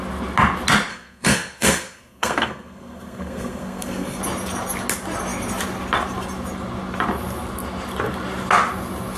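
Knocks and taps of a small hand hole punch and tools against leather and a hard cutting board as a hole is punched. Four sharp knocks come close together in the first two seconds, then scattered light clicks, with one louder knock later on.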